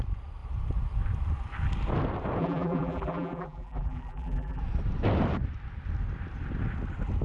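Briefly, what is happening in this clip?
Wind buffeting the microphone of a camera mounted on a moving road bike: a steady low rumble with road noise underneath.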